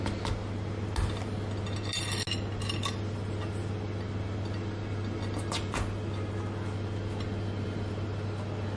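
A few sharp clicks and clinks as thin wooden skewers are handled and pushed into a steamed cauliflower on a ceramic plate, the loudest a short ringing clink about two seconds in. A steady low hum runs underneath.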